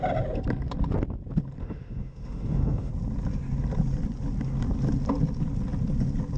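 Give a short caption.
Wind buffeting the microphone of a camera on a cyclocross bike ridden over bumpy grass, with the bike rattling and knocking over the rough ground.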